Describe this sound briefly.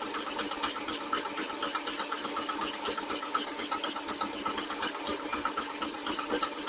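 Power hacksaw running steadily, its bow frame stroking the blade back and forth as it cuts through a bundle of clamped steel bars.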